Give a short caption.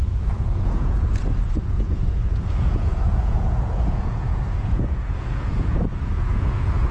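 Wind buffeting the microphone of a moving rider, a loud, steady low rumble with a few short clicks.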